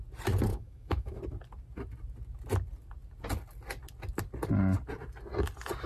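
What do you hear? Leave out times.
Small scissors picking and scraping at clear packing tape on a cardboard box: scattered clicks, scratches and taps of the blade on tape and cardboard.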